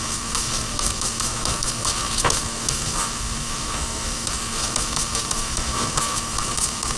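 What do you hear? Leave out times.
Irregular light clicks and taps, sometimes several in quick succession, over a steady low room hiss.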